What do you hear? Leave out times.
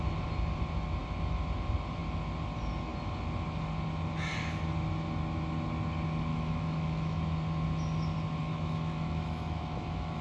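Steady mechanical hum made of several held low tones over a low rumble.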